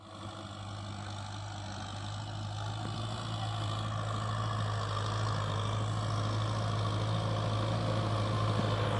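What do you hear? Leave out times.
Kubota M6040 tractor's diesel engine running steadily under load while its rear rotary tiller churns dry soil.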